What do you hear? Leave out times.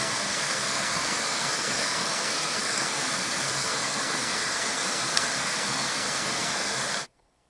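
Water of a small rocky stream rushing over a cascade, a steady hiss.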